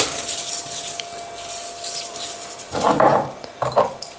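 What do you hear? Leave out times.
Bonsai wire being handled while wiring a pine: irregular light metallic clicks and clinks with short rustles.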